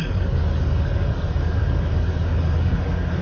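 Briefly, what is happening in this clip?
Steady low engine and road rumble inside a moving car's cabin.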